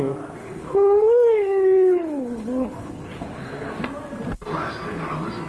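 A person's voice: a short call, then one long drawn-out wail that rises a little and then slides down in pitch, heard as a mock animal cry.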